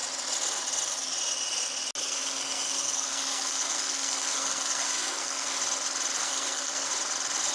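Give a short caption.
Electric hand beater with a wire whisk attachment running steadily at speed, whipping egg whites into stiff foam in a bowl.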